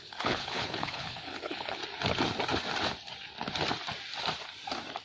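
Freshly picked cardamom pods rustling and clattering as they are tipped from a woven bamboo basket into a woven plastic sack, with the sack's plastic rustling as it is held open. An irregular run of short clicks and rustles.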